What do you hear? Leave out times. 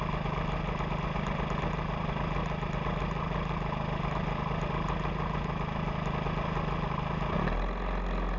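Radio-controlled model aircraft engine heard close up, running steadily at low throttle.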